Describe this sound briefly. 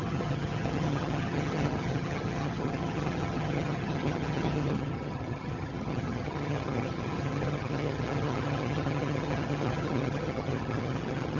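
Golf cart driving along a paved street: a steady low hum from the cart with road and rolling noise throughout.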